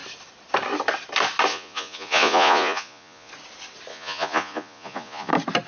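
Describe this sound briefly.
Irregular clicks, knocks and scraping from a screwdriver and hard plastic trim being worked loose around the steering column of a 2001 Citroën Xsara.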